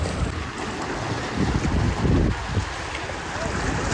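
Wind buffeting the microphone, with a stronger gust about two seconds in, over the steady wash of the sea.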